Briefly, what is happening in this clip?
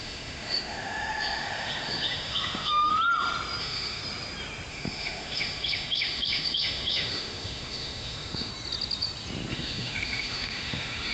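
Birds calling.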